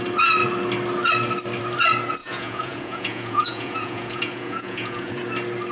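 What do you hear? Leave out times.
Homemade grinder drive running: a dryer motor turning a bicycle wheel through a dryer belt and idler pulley. It hums steadily.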